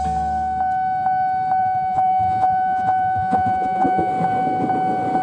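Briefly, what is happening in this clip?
Railway level-crossing warning alarm sounding one steady, unbroken high tone with faint regular ticks, over a low rumble.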